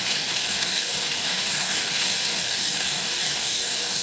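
Food processor running steadily, its motor and blade grinding graham crackers into fine crumbs.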